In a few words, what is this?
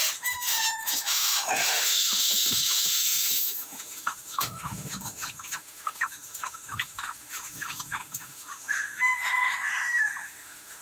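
rooster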